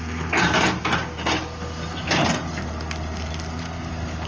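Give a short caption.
Komatsu hydraulic excavator's diesel engine running steadily as its bucket pushes over a tree, with repeated cracks, snaps and crunches of wood and branches breaking.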